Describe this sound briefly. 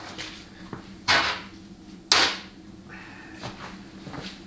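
Workshop handling noises: a dozen short clatters and rustles as tools and small parts are picked up and set down on a transmission valve body, over a steady low hum.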